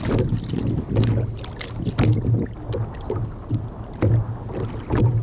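Small waves slapping irregularly against a sit-on-top kayak's hull, a low knock about once or twice a second, with wind on the microphone.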